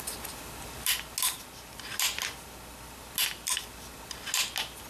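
AR-15 hammer and trigger cycled by hand, metal on metal: four pairs of sharp clicks about a second apart, the hammer cocked and then released by the trigger. It is a function check of the trigger group on its new non-rotating pins.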